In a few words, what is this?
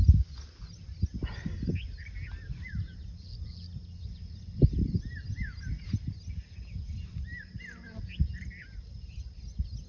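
bird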